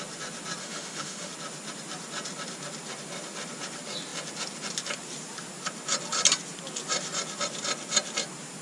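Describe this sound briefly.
A hand tool scraping back and forth on the pad sliding surfaces of a Rover 75's front brake caliper carrier, cleaning off rust and grime. The strokes are rapid and come in short runs with pauses between.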